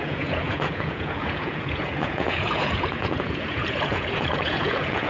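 Strong wind buffeting the microphone over the wash of sea water around a small boat, with scattered small clicks and knocks.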